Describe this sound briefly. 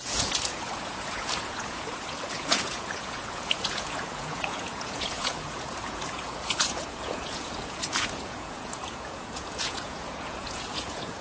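Shallow river trickling steadily over pebbles, with irregular sharp clacks of stones shifting underfoot on wet shingle.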